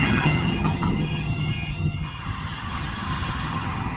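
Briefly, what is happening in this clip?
A Tyne and Wear Metro train rumbles over a level crossing while the crossing's warning alarm sounds in alternating tones.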